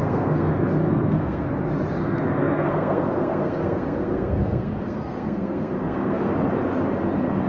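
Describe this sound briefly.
Heavy firefighting helicopter hovering low over the sea with its water bucket lowered on a cable, its rotor and turbine noise a steady drone.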